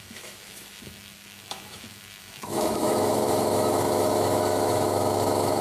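A few faint handling clicks, then about two and a half seconds in an LG top-load washing machine's motor switches on and runs with a steady hum. It drives the gearbox through the belt and pulley in its geared-down, low-speed wash setting.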